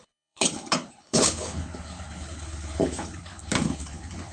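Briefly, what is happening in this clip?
Cleaver chopping onion and ginger on a plastic cutting board.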